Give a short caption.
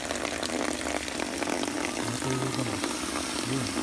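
Water from a garden hose washing through an air conditioner's condenser and splashing down into a plastic basin: a steady rushing, splashing hiss.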